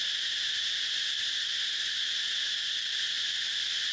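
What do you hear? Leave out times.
Steady, high-pitched insect chorus with no breaks or changes.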